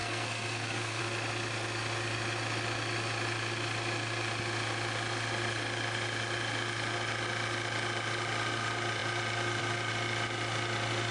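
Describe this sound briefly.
Intorex CI 1500 copy lathe running, its knives cutting a spinning wooden spindle: a steady machine hum and a fixed tone, with higher whines that slowly fall in pitch as the cut goes on.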